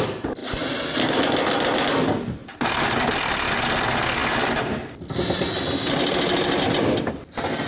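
Cordless impact gun hammering bolts down in five separate bursts of rapid rattling with short pauses between, the longest burst near the middle. These are the bolts holding the panel under the cowl being snugged up one after another.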